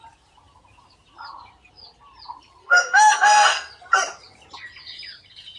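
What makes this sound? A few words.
rooster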